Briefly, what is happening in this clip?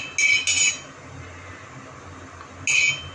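Steel spoon scraping over an iron tawa as it spreads ghee.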